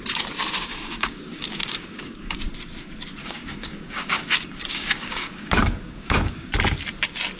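Clinks, taps and scrapes of kitchen utensils and cookware on a wooden table, with three sharp knocks about half a second apart around six seconds in.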